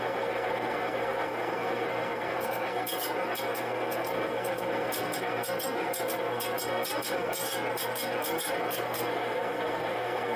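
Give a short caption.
Delta Rockwell surface grinder running with a steady motor and wheel hum, its wheel grinding a small metal part in passes that add a rapid rasping grind.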